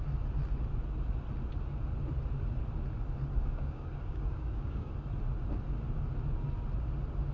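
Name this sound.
car interior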